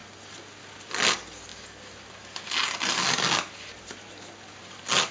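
Cohesive bandage (vet wrap) being pulled off its roll and wound around a dog's foreleg: three pulls, a short one about a second in, a longer one of nearly a second around the middle, and another short one near the end.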